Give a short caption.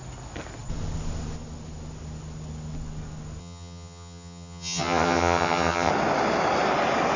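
A few sharp clicks.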